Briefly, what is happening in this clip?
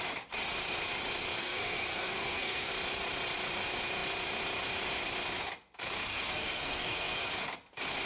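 Ingersoll Rand air impact wrench hammering on a 12mm hex bit against a Sea-Doo jet pump impeller, in four runs with brief gaps.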